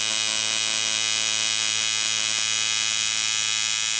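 AC TIG welding arc on aluminum: a steady, loud electric buzz.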